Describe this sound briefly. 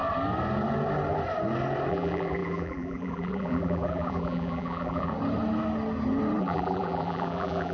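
Infiniti G35's V6 engine being worked hard in a drift.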